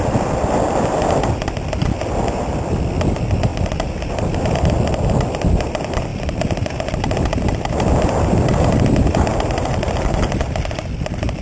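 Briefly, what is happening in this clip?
Mountain bike rattling over a rough dirt trail.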